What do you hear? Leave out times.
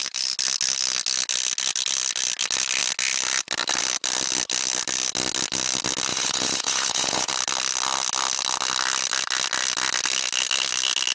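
Hammer striking a thin fine-silver cup on a steel stake, sped up many times, so the blows run together into a fast, high-pitched stream of clicks.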